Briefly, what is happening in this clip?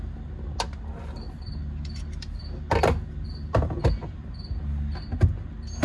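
Cordless drill-driver backing out the center-console screws and bolts in three short runs, each starting with a rising whine. Between them, sharp clicks and clatter of plastic trim being pried loose and handled.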